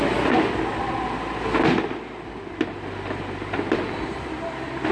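Aerial fireworks shells bursting in the distance: a series of bangs, the loudest about two seconds in, followed by two sharp cracks, over a steady low rumble.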